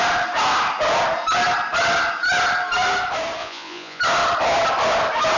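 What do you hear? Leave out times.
A chorus of kennel dogs barking and yelping.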